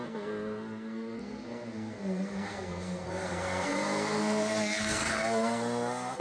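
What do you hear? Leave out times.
Rally car engines revving hard on a special stage, the pitch climbing and dropping back again and again through gear changes.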